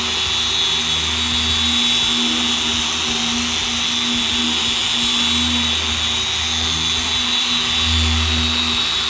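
Dual-action polisher with a foam pad running steadily at about speed 4 under medium pressure, buffing compound into car paint at the compounding stage of paint correction. A steady high whine over a low hum that comes and goes.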